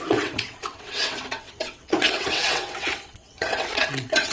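Metal spoon stirring crab curry in a large metal cooking pot, scraping and knocking against the sides with scattered sharp clinks.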